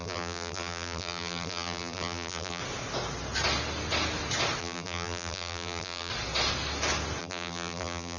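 A regular series of sharp clicks or knocks, about two a second, over a low hum and steady hiss; the knocking stops shortly before the end.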